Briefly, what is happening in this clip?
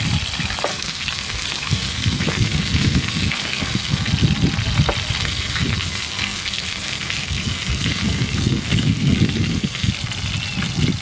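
Meat-wrapped vegetable rolls sizzling in oil in a frying pan, with a few clicks of the spatula against the pan as they are turned. Wind buffets the microphone with an uneven low rumble.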